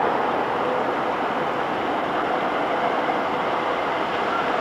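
PCC tram rolling past on street track: a steady rumble and rush of steel wheels on the rails, with a faint thin whine from the wheels now and then.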